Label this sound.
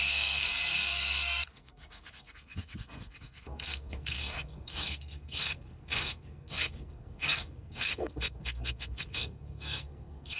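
rotary tool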